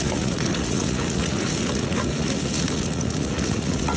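Onions and tomato paste sizzling in hot oil in an iron karahi as they are stirred with a slotted spoon: a steady, crackling fry.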